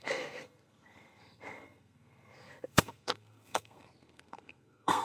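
A woman breathing hard in short puffs of breath while working through a sit-up exercise. A few sharp clicks come about halfway through.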